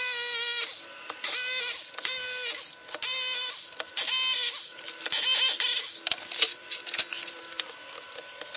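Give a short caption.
Hammer drill running in about six short bursts, spinning up and down as holes are bored into the wall.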